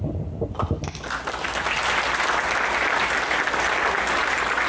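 A roomful of people applauding. A couple of thumps come in the first second, then the clapping swells in and holds steady.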